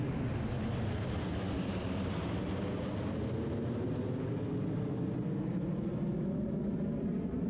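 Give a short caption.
Nine BAe Hawk T1A jets flying past in formation: loud jet noise whose pitch sweeps down and back up as they pass overhead.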